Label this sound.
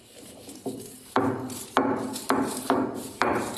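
grinding stone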